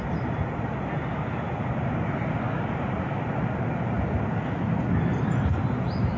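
Steady low rumble of outdoor background noise, with a few faint, short high chirps near the start and again about five and a half seconds in.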